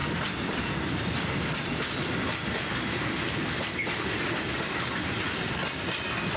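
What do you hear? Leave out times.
Class 52 'Kriegslok' 2-10-0 steam locomotive working hard with a freight train: fast, even exhaust beats as it comes up and passes.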